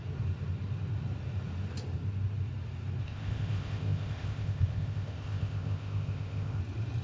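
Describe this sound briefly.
Steady low rumble of machinery running.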